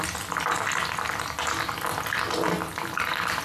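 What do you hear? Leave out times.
Paneer balls deep-frying in hot oil in an iron kadhai, a steady crackling sizzle, with the perforated metal skimmer stirring and scraping through the oil as the balls are lifted out.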